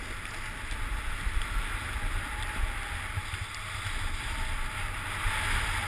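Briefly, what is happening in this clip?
Snowboard sliding down a groomed slope: a steady hiss of the board on packed snow, with wind rumble on the microphone.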